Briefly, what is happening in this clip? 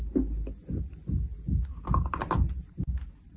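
Edible chalk being chewed with crisp, dry crunches.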